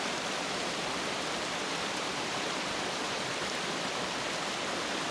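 Creek water rushing steadily over rocks as it pours into a pond, the creek swollen by recent rain and snowmelt.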